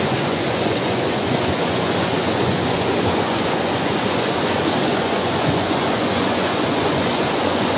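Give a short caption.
Spring-fed mountain stream rushing and splashing as whitewater over boulders and small cascades, a steady, loud, unbroken rush.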